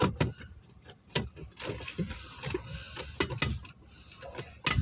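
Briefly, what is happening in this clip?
A series of sharp plastic knocks and clicks, about eight in all with softer rustling between them, as a universal car armrest's mounting bracket is pushed and worked into place between the front seats.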